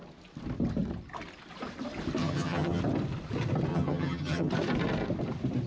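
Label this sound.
canoe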